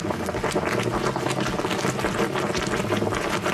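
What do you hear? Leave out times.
A heated metal ball sizzling in a glass of toothpaste, boiling it with a dense, rapid crackle.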